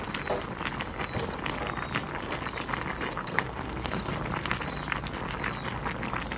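A pot of fish braised in fermented fish sauce (mắm kho), bubbling steadily on the stove with a dense patter of small pops.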